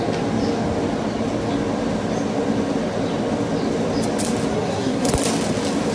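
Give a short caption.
Steady hum of workshop machinery.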